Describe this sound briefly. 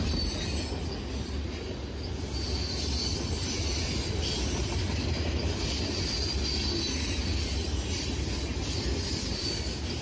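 Freight cars of a mixed freight train rolling past: a steady rumble and clatter of steel wheels on the rails, with a high-pitched wheel squeal rising now and then.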